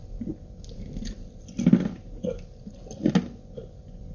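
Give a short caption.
Close-up mouth sounds of eating fried chicken: wet lip smacks, sucking and chewing as meat is pulled off a chicken bone, with scattered small clicks.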